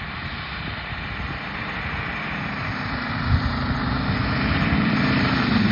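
UMS 150cc radial engines of a giant RC DHC-4 Caribou running, their low note growing steadily louder from about two and a half seconds in as the plane comes in low over the field.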